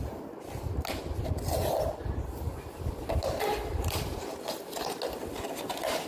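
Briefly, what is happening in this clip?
Hands opening a cardboard blind box, with sharp cracks and scrapes as the flaps are torn open.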